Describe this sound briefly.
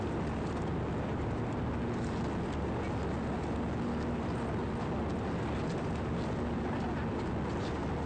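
Loud, unbroken din of a crowd with indistinct voices, heavily distorted.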